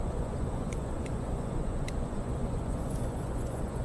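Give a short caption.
Steady outdoor noise of flowing river water and wind on the microphone, with a constant thin high-pitched whine and a few faint clicks.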